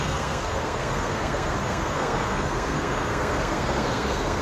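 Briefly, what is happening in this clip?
Fast-flowing stream rushing over rocks, a steady, unbroken wash of water noise.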